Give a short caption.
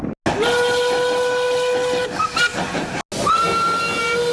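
Steam locomotive whistle sounding several long blasts with a few short toots between them, over a steady hiss of steam. The sound is broken by two sudden drop-outs.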